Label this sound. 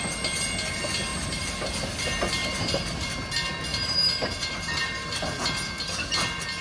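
train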